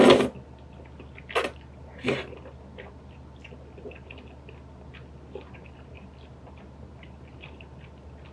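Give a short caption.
A person slurping long noodle-shaped rice cakes in cream sauce.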